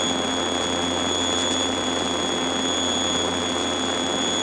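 Steady cockpit noise of a Piper Seminole twin in cruise, heard through the intercom audio: an even hiss with a faint engine drone and a constant high-pitched whine.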